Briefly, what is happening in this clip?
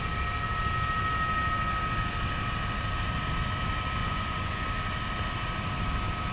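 Helicopter cabin noise in steady flight.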